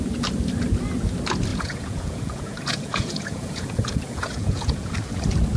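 Small waves lapping and splashing, with scattered faint ticks and a low wind rumble on the microphone.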